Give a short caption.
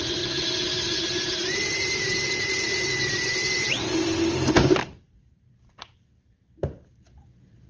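DeWalt cordless drill boring a hole through PVC pipe. It spins up several times in short trigger pulls, rising in pitch each time.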